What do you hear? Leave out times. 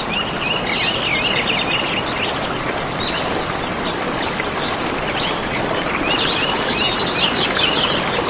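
A flowing stream rushing steadily.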